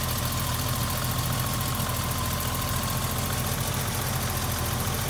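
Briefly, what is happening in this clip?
1988 BMW engine idling steadily just after a cold start, with a thin steady whine over the engine note.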